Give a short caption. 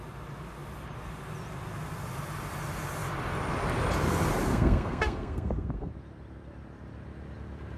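Motor vehicles passing close by on a highway one after another.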